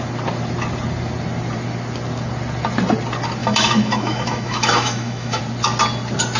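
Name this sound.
suction cups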